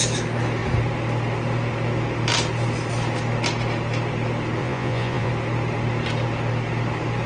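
Steady low hum of a running fan or appliance in a small room, with a few light clicks and taps as the ceiling fan and its blades are handled.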